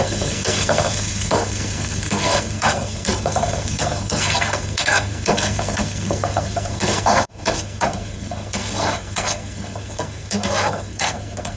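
Chopped red onion sizzling in melted butter in a metal wok, stirred with a metal spatula that scrapes and taps against the pan many times. There is a brief gap about halfway through, and the sizzle softens near the end.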